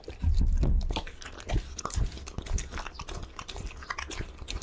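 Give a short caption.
Border collie eating raw meat from a plate: an irregular run of chewing clicks and mouth smacks.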